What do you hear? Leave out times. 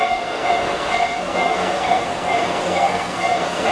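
Japanese level-crossing warning bell ringing in a fast repeating ding throughout, while trains pass on the crossing.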